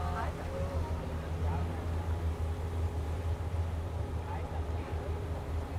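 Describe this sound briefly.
Speedboat engine running steadily at a low cruise, a constant deep drone with a steady hum above it. Indistinct voices of people talking are heard over the engine.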